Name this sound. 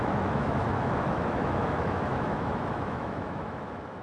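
road traffic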